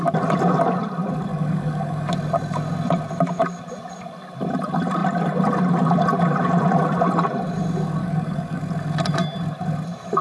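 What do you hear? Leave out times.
Scuba breathing heard underwater.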